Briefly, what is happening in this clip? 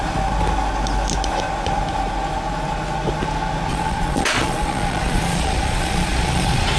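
Steady mechanical hum of a running engine or machine.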